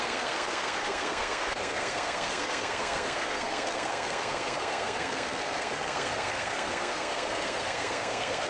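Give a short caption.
Steady rush of a flowing river, as an even wash of water noise.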